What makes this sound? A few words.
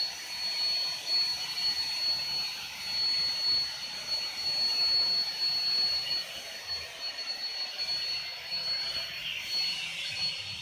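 vacuum cleaner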